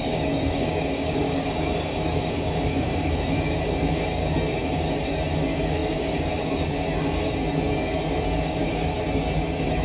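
Electric pottery wheel running steadily: a constant high-pitched whine over a low motor hum.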